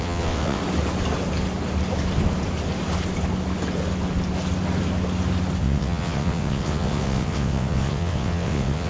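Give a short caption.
Wind buffeting the microphone and sea waves washing on shoreline rocks, with a steady low hum underneath.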